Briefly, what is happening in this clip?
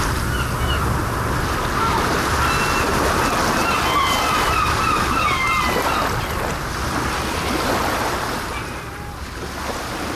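Sea waves washing onto the shore with a steady wash of surf and wind, several waves surging up louder.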